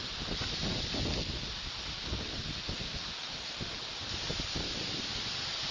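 Wind buffeting the microphone, an irregular low rumble under a steady hiss, with leaves and undergrowth rustling.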